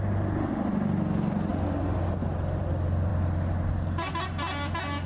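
Scania R-series truck's engine running steadily as it drives past, its pitch rising and falling in the first second or so. About four seconds in comes a quick string of about five short horn toots.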